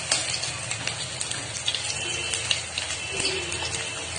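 Gram-flour pakoras sizzling in hot oil in a kadhai, a steady crackle with many small pops.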